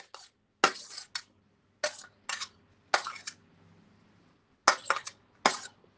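Metal spoon scraping and clinking on a stainless steel plate while grated carrot is pushed off it: a string of short, sharp scrapes and clinks, with a pause of about a second and a half in the middle.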